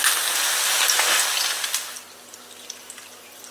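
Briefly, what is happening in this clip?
Flour-coated Japanese smelt (wakasagi) frying in hot oil in a frying pan.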